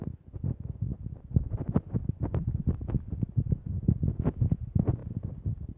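Irregular low thumps and knocks, several a second, from footsteps and a handheld phone's microphone being jostled while walking on an asphalt road.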